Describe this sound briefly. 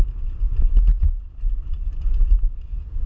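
Mountain bike ridden fast down a dirt trail, heard from a GoPro on the rider: continuous wind buffeting on the microphone and tyre rumble, with scattered knocks and rattles as the bike goes over bumps.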